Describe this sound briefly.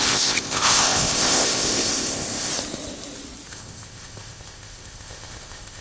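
Rustling and crunching of snow and winter clothing as an ice angler kneels down at a hole in the snow.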